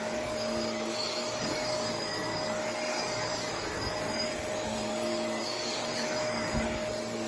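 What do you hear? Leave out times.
Shark upright vacuum cleaner running on carpet, a steady high whine over the rush of suction.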